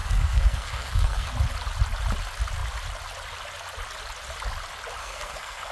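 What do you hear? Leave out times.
Shallow stream trickling over rock, giving a steady faint hiss of running water.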